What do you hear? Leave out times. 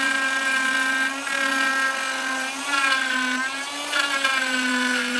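Ryobi electric router running and cutting into pine, routing out a recess in the back of a clock blank: a steady high motor whine whose pitch dips several times and recovers as the bit bites into the wood.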